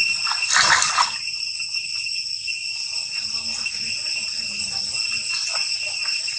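A brief splash of water about half a second in, as a baby monkey swims in a pond. Behind it, a steady high-pitched insect drone runs throughout.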